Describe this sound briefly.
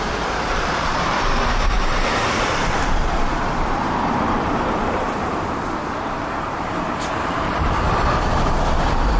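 Road traffic.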